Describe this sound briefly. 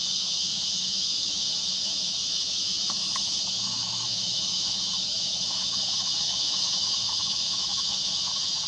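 Steady, high-pitched insect chorus.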